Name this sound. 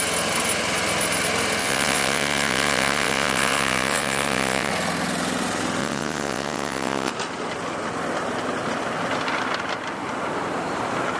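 miniature train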